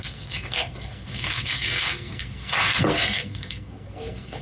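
Paper and cardboard of a starch box being torn and crinkled as its top is pulled open by hand, in several short rustling bursts.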